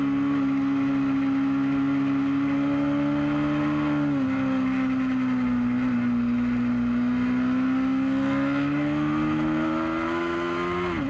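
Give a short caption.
Honda CB500 motorcycle engine running hard at high revs on track. The note holds high for long stretches, drops sharply and climbs back several times as the rider shifts gear and slows for corners.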